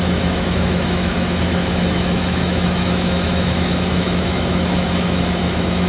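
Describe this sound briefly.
Okuma Multus B400II multitasking lathe running under power while its milling head swivels on the B axis: a steady machine hum with a thin high whine.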